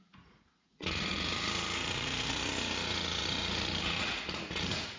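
Pneumatic air hammer hammering against the steel front-axle steering knuckle of a John Deere 6400 tractor. It starts abruptly about a second in and runs in one steady, loud burst of about three seconds, then trails off in short bursts and ends with a sharp knock.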